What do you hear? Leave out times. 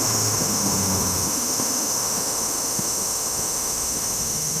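A steady, high-pitched chorus of summer insects.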